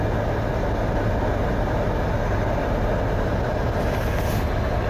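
Steady car cabin noise heard from inside the car: an even low hum with a broad hiss of engine, fan or road noise, and a faint rustle about four seconds in.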